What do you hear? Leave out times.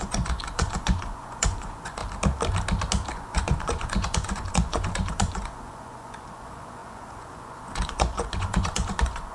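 Typing on a computer keyboard: quick, irregular runs of key clicks broken by short pauses, over a steady low hum.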